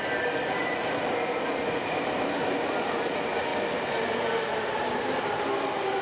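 Steady noise of a subway train running in an underground station, over the bustle of commuters walking through the concourse.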